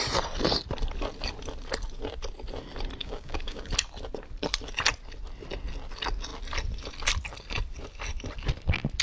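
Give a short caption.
Close-up sound of a person biting and chewing food dipped in chili oil: many wet mouth clicks and smacks.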